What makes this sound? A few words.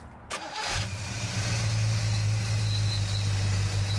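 car engine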